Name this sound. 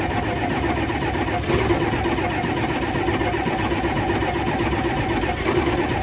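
diesel engine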